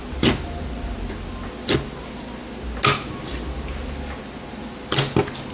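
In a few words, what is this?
slime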